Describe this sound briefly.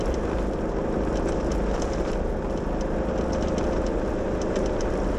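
A vehicle's engine and tyres running steadily on a paved highway, with a few faint ticks.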